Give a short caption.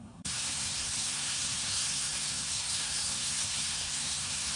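Strips of beef sizzling in hot oil in a non-stick wok.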